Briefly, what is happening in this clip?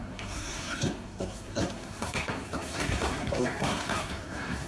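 Piglets' small hooves clicking and tapping on a tiled floor as they trot in, with a few short grunts.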